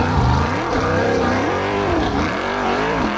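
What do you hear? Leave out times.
Formula Offroad buggy's engine revving hard, the revs swinging up and down over and over as it claws up a steep loose gravel slope. Its spinning paddle tyres throw gravel and dust.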